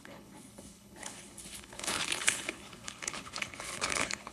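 A package of rice flour crinkling and rustling as it is handled, in two louder spells about one and a half and three and a half seconds in.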